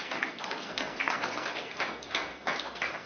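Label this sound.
applause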